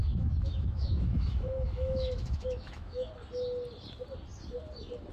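A pigeon cooing in a repeated phrase of short and longer coos, with small birds chirping at a higher pitch. A low rumble is loudest in the first second.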